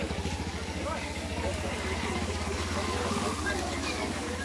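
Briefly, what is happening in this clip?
A three-wheeled auto-rickshaw's small engine idling steadily with a fast, even pulse, under the chatter of voices in a busy market.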